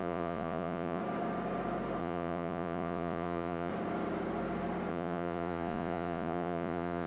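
Passenger ferry's engine running at cruising speed, a steady drone that holds one pitch throughout.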